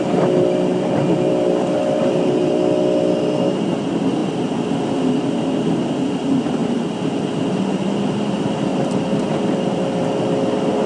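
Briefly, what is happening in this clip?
Passenger train running on the track, heard from inside the coach.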